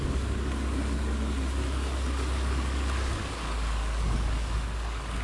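Sightseeing boat's engine running with a steady low drone, its note dropping a little about three seconds in, over the rush of water along the hull.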